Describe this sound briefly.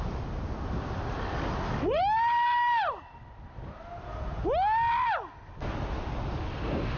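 Steady low rumble and wind noise on the microphone of a moving vehicle in city traffic.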